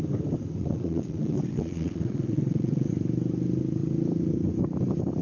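A motor vehicle engine running steadily close by, a low even hum.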